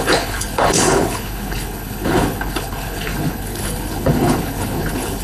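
Gloved hands mixing chunks of wet marinated pork in a plastic bowl, with squelching and rustling strokes of the meat and a couple of sharp knocks about half a second in.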